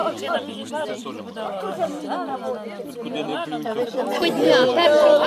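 Several people talking over one another. About four and a half seconds in, voices begin to sing, holding a long note.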